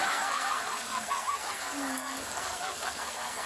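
Shallow creek water trickling and gurgling steadily, with a brief low tone about one and a half seconds in.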